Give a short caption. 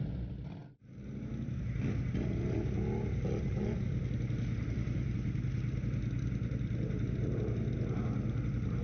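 Polaris Sportsman 1000XP ATV engine running steadily under throttle while the machine wades through deep muddy water.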